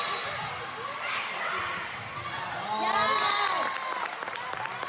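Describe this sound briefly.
Volleyball gym with girls' voices calling out and cheering over one another, echoing in a large hall. Through it come short high sneaker squeaks on the court floor and the knocks of balls bouncing and being hit.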